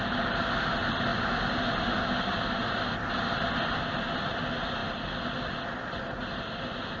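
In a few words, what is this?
car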